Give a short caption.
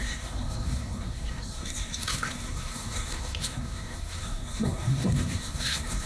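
Bath water splashing and dripping in a bathroom sink as hands wash a baby monkey, with a few small splashes and drips.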